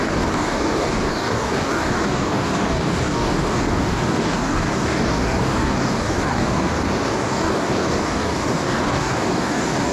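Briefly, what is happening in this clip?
Shallow, fast river rushing steadily over rocks.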